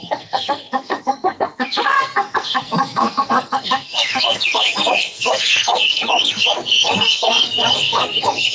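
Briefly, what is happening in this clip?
A hen clucking in a fast, steady run, while ducklings and chicks peep in high chirps.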